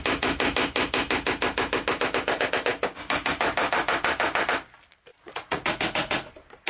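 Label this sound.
wood rasping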